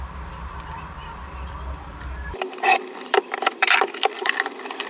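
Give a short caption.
Cardboard cartons and packaging handled and opened by hand: rustling and scraping with many light knocks and clicks.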